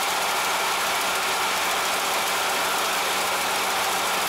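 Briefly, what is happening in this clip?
Rice combine harvester running steadily while its reaper header cuts rice stalks, heard up close: an even, dense machine noise with a steady low engine hum.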